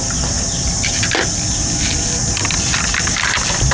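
Plastic toy vehicles clicking and clacking as they are handled and turned in the hands, a few separate clicks with a sharper one about a second in and a cluster near the end, over a steady high-pitched hiss.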